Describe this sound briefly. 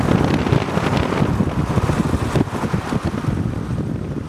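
Wind buffeting the camera microphone: a steady, gusting rumble.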